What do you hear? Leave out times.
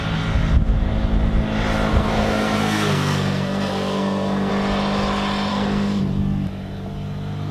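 Suzuki V-Strom 650 XT's 645 cc V-twin engine running as the motorcycle is ridden through bends.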